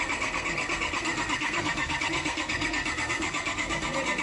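Electric starter cranking a UD Nissan V8 diesel truck engine: a steady whirring with a fast, even pulse of compression strokes that does not rise in pitch, then cuts off abruptly near the end.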